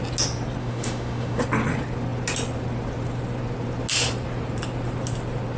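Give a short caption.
Snow crab leg shells cracking and snapping as they are broken open by hand.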